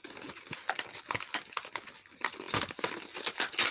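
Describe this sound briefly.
Cardboard backing of a blister-packed craft kit being torn off by hand, with the clear plastic tray crinkling.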